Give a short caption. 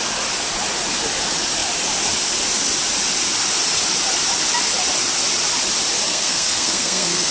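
Small waterfall cascading over rocks into a pool, a steady rushing of water.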